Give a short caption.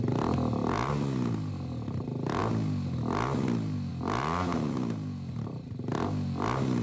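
BMW G310 R's single-cylinder engine through an aftermarket headerback exhaust with a slip-on muffler.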